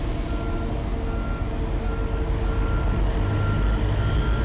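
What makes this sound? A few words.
dump truck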